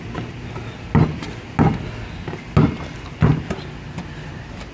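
A basketball bouncing on an asphalt court: four sharp, separate bounces at uneven spacing, roughly one every second.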